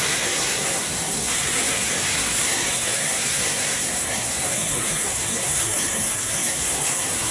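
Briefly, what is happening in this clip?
Steel pipe mill running: a loud, steady mechanical din from the forming roll stands and their drives, with a faint high whine early on.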